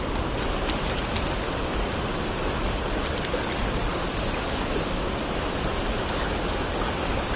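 Steady rushing of a fast-flowing river, with a low wind rumble on the microphone.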